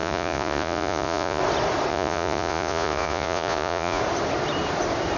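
Blustery wind rushing steadily and buffeting the microphone, with a few faint high bird chirps.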